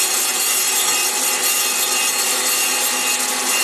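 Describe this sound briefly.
Storm Vulcan 15A crankshaft grinder's wheel taking light cuts on the TIG weld build-up of a Willys 134 crankshaft's rear main seal surface, grinding it down to size. It makes a steady grinding hiss with the machine's hum underneath.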